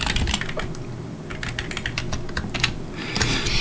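Typing on a computer keyboard: a run of light, irregular key clicks, with a short pause about a second in before more keystrokes.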